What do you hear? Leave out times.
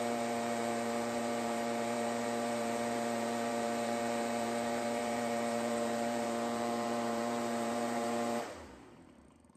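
The two-stroke engine of a Stihl backpack leaf blower runs at locked full throttle under load.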